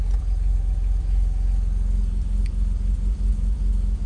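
Audi 2.7-litre twin-turbo V6, swapped into a B7 RS4 and breathing through test pipes and the RS4's stock exhaust, idling steadily, heard from inside the cabin as a deep, even rumble.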